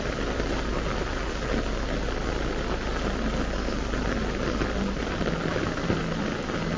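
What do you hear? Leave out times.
Heavy rain falling steadily on pavement and street surfaces, a dense even hiss and patter.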